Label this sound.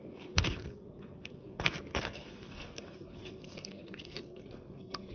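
fork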